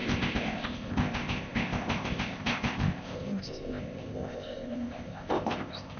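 Soft rustling and light scraping as a large granite wall tile is pressed and shifted by hand on a cement-coated wall. Two brief faint bird chirps, about three and a half and six seconds in.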